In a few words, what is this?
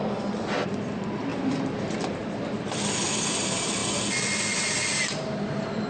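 power tool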